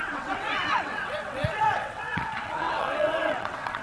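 Footballers shouting and calling on the pitch, with two sharp thuds of the ball being kicked, about one and a half and two and a half seconds in.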